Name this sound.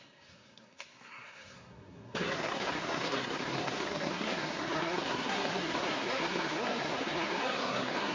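gas torch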